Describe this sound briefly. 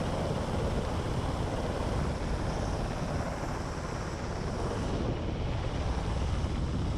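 UH-60 Black Hawk helicopter in flight: a steady, dense rush of rotor noise, heard from a rope slung beneath the aircraft.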